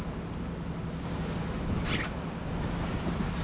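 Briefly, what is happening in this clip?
Lake passenger boat under way: the engine runs with a steady hum under wind buffeting the microphone and water rushing past the hull.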